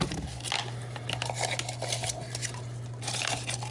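Packing wrap being torn and crinkled by hand as a small wrapped package is opened: scattered rustles and crackles, with a sharp click about three-quarters of a second in. A steady low hum runs underneath.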